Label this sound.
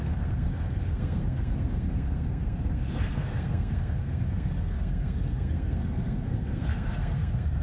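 space sonification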